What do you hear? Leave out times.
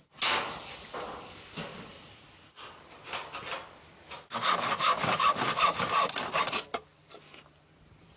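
Hand work on wood: bursts of knocks, scraping and rasping sawing-like strokes.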